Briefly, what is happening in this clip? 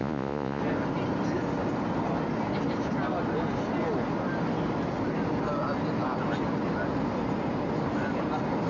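Airliner cabin noise on descent: a steady rush of jet engines and airflow, heard from a window seat beside the wing.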